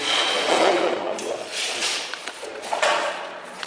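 Wooden 2x6 boards being handled and set on a miter saw stand: irregular wood-on-wood knocks and scraping, with no saw running.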